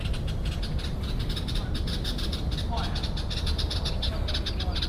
Tongxiao Shrine, Tongxiao Township, Miaoli County - Japanese shrine
Japanese shrine, Birds call